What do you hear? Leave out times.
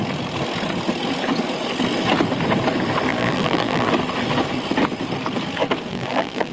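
Mountain bike ridden over a rough dirt trail: a steady rumble of tyres on the ground with frequent rattling clicks from the bike.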